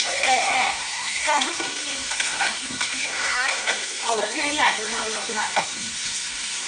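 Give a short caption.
Shellfish meat and onions sizzling in a frying pan while a plastic spoon scrapes food off a plate into the pan and stirs it, with scattered clicks of the spoon against plate and pan.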